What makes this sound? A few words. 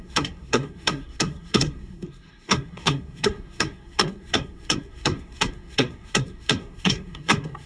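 rubber mallet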